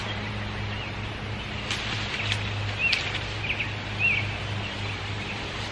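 Outdoor ambience: a bird gives a few short chirps while cut brush snaps and rustles as it is pulled from a bush and dragged over grass, with a few sharp clicks in the middle, over a steady low hum.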